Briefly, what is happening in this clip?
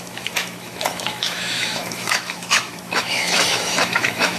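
Chopsticks and spoons clicking and clinking against ceramic bowls and dishes during a meal, many short irregular taps, over a steady low hum.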